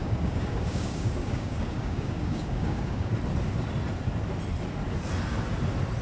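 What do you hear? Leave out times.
A rake of passenger coaches being shunted past over yard tracks: a steady low rumble of wheels on rail with three brief sharp noises.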